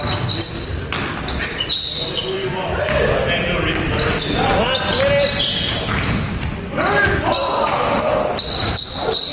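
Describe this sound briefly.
Basketball bouncing repeatedly on a hardwood gym floor during live play, with players' voices calling out and the sound echoing in the large gym.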